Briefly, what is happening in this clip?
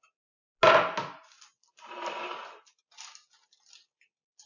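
Metal baking tray handled on the bench.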